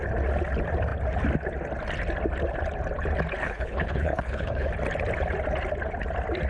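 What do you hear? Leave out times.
Stream water rushing and gurgling as picked up by a camera held underwater: a muffled, steady wash with a low rumble and occasional short bubbling gurgles.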